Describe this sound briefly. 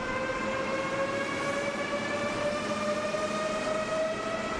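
Siemens Velaro D ICE 3 (DB Class 407) electric high-speed train pulling away from the platform. Its traction converters and motors give a whine of several tones that climbs slowly and steadily in pitch as the train gathers speed, over the rolling rumble of the cars.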